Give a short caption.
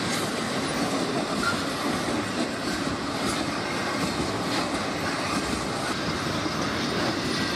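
Double-stack intermodal freight train's well cars rolling past close by, a steady loud rumble with the rhythmic clickety-clack of wheels over rail joints.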